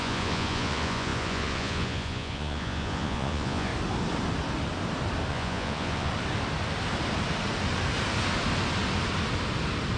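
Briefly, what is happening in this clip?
Ocean surf breaking close by and washing up a sandy beach, a steady rush of waves.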